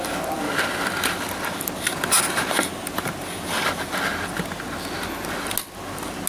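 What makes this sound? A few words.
handling noise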